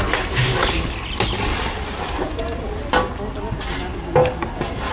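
Raw mutton pieces being pushed off a steel plate and dropped into a large metal cooking pot, with three sharp knocks about a second and a half apart.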